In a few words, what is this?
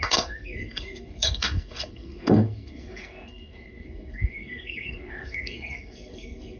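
paint tube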